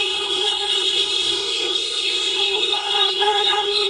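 Several car horns of different pitches blaring together without a break, a vehicle caravan honking in protest. About halfway through, one horn adds repeated short toots over the held blare.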